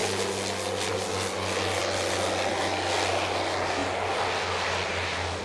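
Fuji T-7 trainer's turboprop engine and propeller as the aircraft comes in low on landing approach with wheels and flaps down: a steady low hum under a broad rushing noise, easing slightly near the end as it passes.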